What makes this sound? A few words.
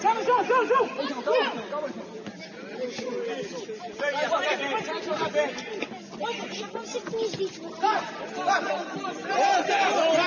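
voices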